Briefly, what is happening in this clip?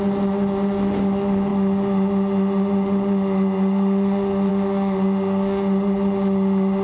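Multirotor drone's electric motors and propellers giving a loud, steady hum, heard from a camera mounted on the drone's frame.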